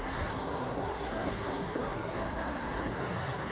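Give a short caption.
Steady rushing noise of a busy beach: surf washing in and wind on the microphone, with faint crowd chatter beneath.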